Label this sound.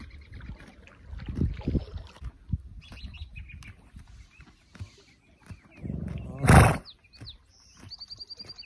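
horse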